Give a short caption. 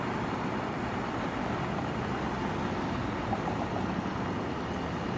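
Alstom Citadis low-floor tram rolling over curved track and points.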